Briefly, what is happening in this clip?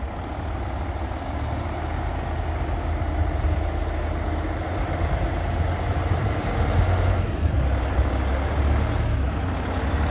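Peterbilt semi truck's diesel engine rumbling as it rolls slowly toward the listener, growing louder as it nears.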